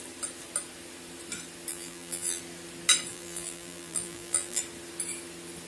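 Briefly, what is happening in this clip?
Metal forks clinking and scraping on ceramic plates as two people eat noodles: irregular light clinks.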